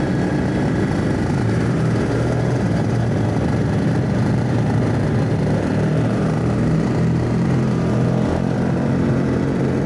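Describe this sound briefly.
Kawasaki Ninja RR 150 two-stroke single-cylinder engine running under way, its pitch rising and falling with the throttle.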